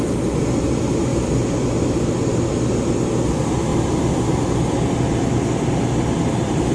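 A steady mechanical hum with an even hiss over it.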